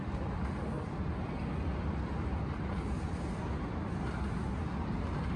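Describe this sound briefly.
Otis 2000 inclined travelator running with a rider aboard: a steady low rumble from the moving walkway.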